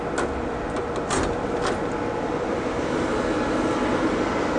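Quantum Scalar i6000 tape library cabinet door being unlatched and swung open: a light click, then a sharp latch clunk about one and a half seconds in and a smaller knock just after. A steady hum with a faint tone runs under it.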